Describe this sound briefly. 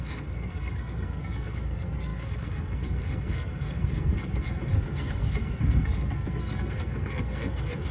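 Hitachi excavator's diesel engine running steadily under load while the bucket and thumb drag dirt and branches across the ground.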